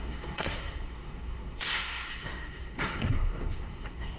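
A few separate sharp knocks and clanks of tools at work on the 1957 Ford Fairlane's old steering gearbox as it is being taken out. The loudest is a hard strike just under two seconds in, with two lighter knocks about a second later.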